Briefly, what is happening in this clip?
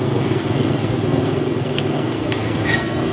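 Water running steadily from a garden hose into a plastic basin, a low even splashing rush, with a few faint clinks of crockery.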